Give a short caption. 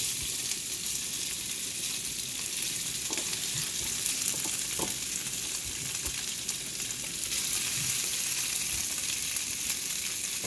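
Hot oil with tempered cumin seeds, curry leaves and green chilies sizzling steadily in a non-stick pan as cubes of boiled potato are added by hand. There are a few faint knocks along the way.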